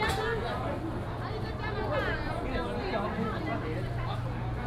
南門公有零售市場, Taoyuan City - Walking in the market
Walking in the market, Traffic sound